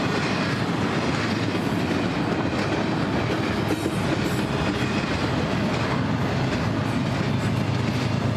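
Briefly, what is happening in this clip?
Double-stack intermodal freight train rolling past, its well cars' wheels clattering steadily over the rails.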